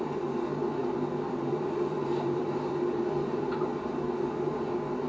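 Steady low hum with a faint hiss, room tone in a quiet enclosed room, with two faint ticks about two and three and a half seconds in.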